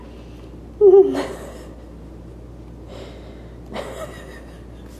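A person's stifled laughter: a short, wavering laugh that trails off into breath about a second in, the loudest sound here, and a second, weaker burst of laughing breath about four seconds in.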